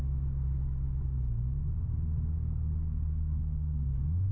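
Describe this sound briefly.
Subaru BRZ's flat-four engine and loud, deep-toned exhaust heard from inside the cabin while cruising.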